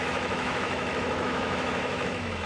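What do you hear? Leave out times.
SINA NBS-2D rice combine harvester running steadily, its engine and grain-unloading spout working as threshed paddy pours into sacks.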